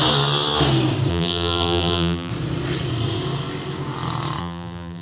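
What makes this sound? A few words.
engine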